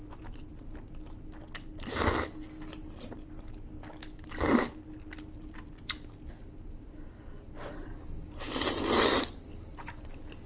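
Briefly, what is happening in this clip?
A person eating spicy instant ramen noodles with chopsticks.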